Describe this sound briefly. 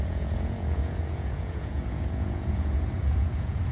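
Low rumble of road traffic.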